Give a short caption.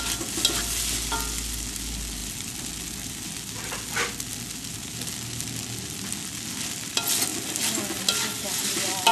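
Fried rice sizzling in a hot wok while a metal utensil stirs it and scrapes against the pan, with a steady hiss and repeated scrapes. Now and then there is a brief metallic ring.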